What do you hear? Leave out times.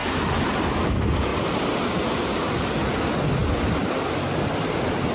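Steady rush of river water pouring over a shallow weir, with wind gusting and buffeting on the microphone.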